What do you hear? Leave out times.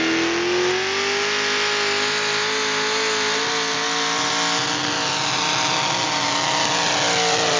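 Small-block V8 engine of a modified pulling tractor, revved in short blips up and down.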